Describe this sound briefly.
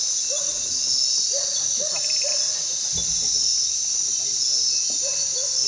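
Nighttime rainforest insect chorus: a steady, high-pitched pulsing trill that never lets up. Shorter chirping calls come and go lower down.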